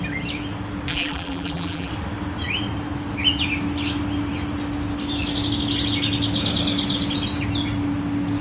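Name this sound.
rifle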